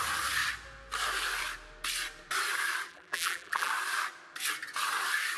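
Steel trowel scraping over a microcement floor in repeated short back-and-forth strokes, about one or two a second, as the coat is polished.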